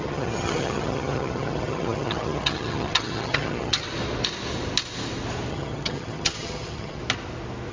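A hammer tapping a crankshaft main bearing cap down onto a Mercedes-Benz engine block: about ten sharp metallic taps at uneven intervals, starting about one and a half seconds in and ending near the end, over a steady low workshop hum.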